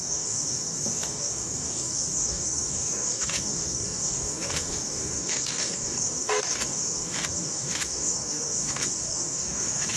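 Steady high-pitched drone of insects, with a few faint, sharp clicks scattered irregularly through it.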